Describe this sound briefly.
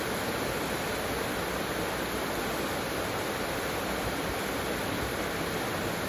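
Heavy rain falling steadily, an even, unbroken hiss of a tropical downpour.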